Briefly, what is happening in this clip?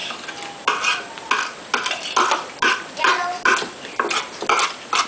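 Spoons and cutlery clinking and scraping against bowls and plates during a meal and while food is served.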